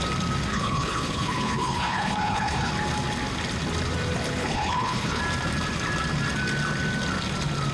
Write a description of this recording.
Along the water's edge in the moat park, a basic fountain splashes near a bridge. A garbage truck plays its tune as it drives down the street. Unidentified animals make a ruckus from several floors up inside an apartment building. Stereo mics (Audiotalaia-Primo ECM 172), recorded via Olympus LS-10.